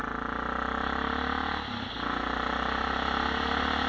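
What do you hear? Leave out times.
Motorcycle engine pulling away and accelerating.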